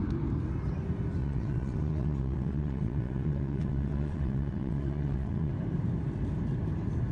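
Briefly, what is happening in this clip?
Steady cabin noise inside a Boeing 737 airliner during descent: an even low rumble of engines and rushing air.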